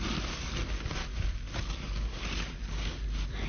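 Rubbish being rummaged through and pulled out inside a dumpster: irregular rustling and light knocks of bags and objects, over a steady low rumble.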